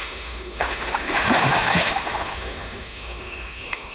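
Hooked redtail catfish (pirarara) thrashing at the surface of the pond, a quick run of splashes about a second in, then the water settles.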